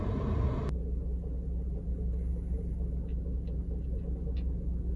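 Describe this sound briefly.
Car engine idling, heard inside the cabin as a steady low rumble.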